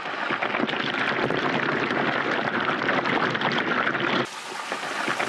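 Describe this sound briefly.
Small waterfall pouring and splashing close by onto rocks and onto a tablet in a waterproof case held in the falling water: a steady loud rush.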